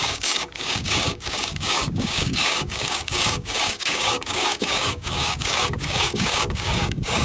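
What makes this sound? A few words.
bucksaw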